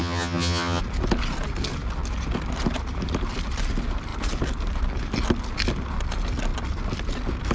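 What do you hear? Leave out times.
Footsteps of someone walking over pavement, as a string of irregular short knocks over a steady low rumble on the microphone.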